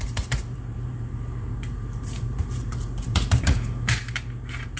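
Scattered light clicks and taps, a dozen or so at uneven spacing, as hands press and shape a raw ground-meat meatloaf in a metal baking pan, over a steady low hum.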